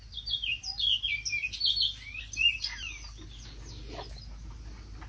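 Songbirds chirping: a quick run of high, twittering chirps during the first three seconds, then fainter scattered chirps.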